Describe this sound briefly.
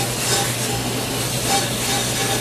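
Industrial dishwasher running: a steady low hum from its motor under the hiss and splash of water, with sudsy water flowing through the stainless-steel drain pan.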